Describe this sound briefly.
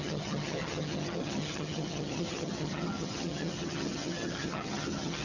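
Manning Wardle L class saddle-tank steam locomotive working a train, its exhaust chuffing in a steady rhythm over a hiss of steam.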